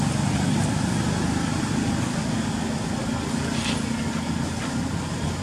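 Motor vehicle engine running steadily, a low hum with no clear rise or fall.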